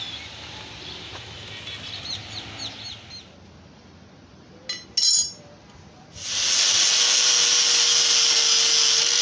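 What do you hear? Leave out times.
Electric angle grinder running, its abrasive disc grinding rust off a flat steel bar.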